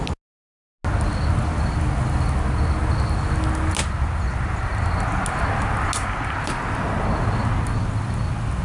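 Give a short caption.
Wood fire burning in an open steel fire pit, with scattered sharp pops and crackles from the burning split log over a steady low rumble.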